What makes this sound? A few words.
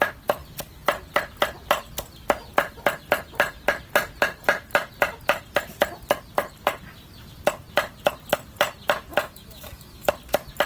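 knife chopping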